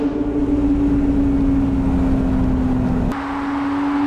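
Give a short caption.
2018 Porsche 911 GT3's naturally aspirated 4.0-litre flat-six through a Brooke Race Exhaust rear bypass system, running hard.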